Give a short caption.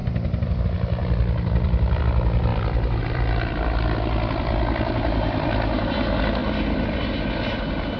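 Firefighting helicopter flying low past.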